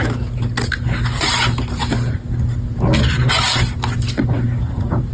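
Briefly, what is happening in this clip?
Card-stock postcards in a folder being handled and flipped by hand.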